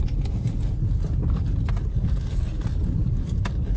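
Steady low rumble of a vehicle on the move, with engine and road noise and a few short clicks or rattles.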